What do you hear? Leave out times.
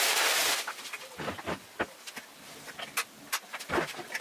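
Plastic wrapping crinkling and rustling loudly as it is pulled off a desk and crumpled.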